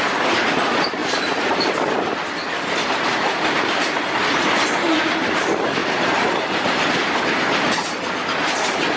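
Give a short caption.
Loaded BTPN oil tank wagons rolling past close by, their wheels clattering steadily over the rail joints, with now and then a wheel squeal as they take the curve.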